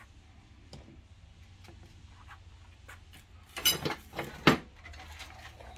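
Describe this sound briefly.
Metal parts and hand tools clinking and clanking while a Seadoo jet pump is put back together.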